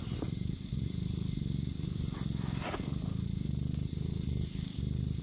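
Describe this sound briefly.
Domestic cat purring steadily close to the microphone, a low even rumble, with a few light clicks.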